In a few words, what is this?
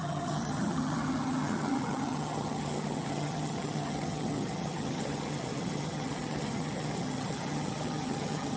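lawn tractor engine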